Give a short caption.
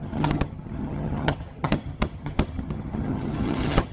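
Aerial firework shells bursting overhead, many sharp bangs in quick, irregular succession over a steady noisy background.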